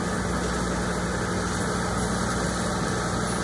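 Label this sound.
microwave oven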